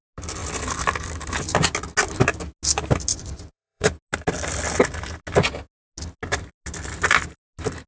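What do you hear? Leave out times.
Hand screwdriver turning screws into a plastic enclosure, with stretches of scraping as the screws are driven, and irregular clicks and knocks as the box is handled and turned over.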